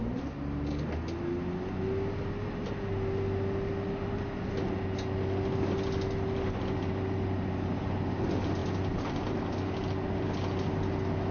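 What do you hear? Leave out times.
Dennis Dart single-deck bus pulling away, heard from the driver's cab.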